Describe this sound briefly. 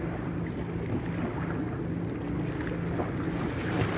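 Wind buffeting the microphone over lapping sea water, with a steady low hum underneath.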